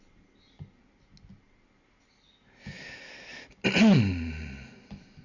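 A person sneezing once, close to the microphone: a noisy in-breath, a short catch, then a loud sneeze whose voice falls in pitch as it dies away.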